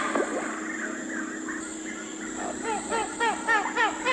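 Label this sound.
parrot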